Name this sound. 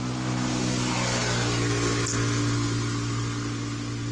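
vehicle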